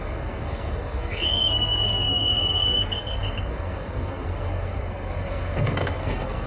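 A person whistles one long, steady, high note that slides up at the start and wavers at the end, calling the pigeons. Near the end there is a short clatter.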